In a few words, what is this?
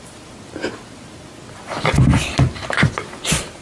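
dog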